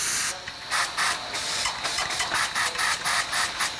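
Compressed air hissing from a Positech pneumatic vertical lift cylinder's controls: a steady hiss for about half a second, then a rapid series of short puffs as the control is tapped to creep the lift upward in small steps.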